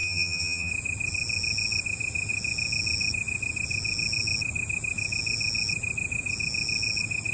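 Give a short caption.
Night insects singing together: several steady high trills.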